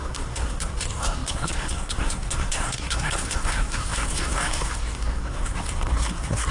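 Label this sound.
dog splashing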